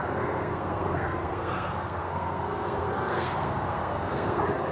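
Woodland ambience: a steady low outdoor hiss, with a small bird's short, high call heard twice, about three and four and a half seconds in.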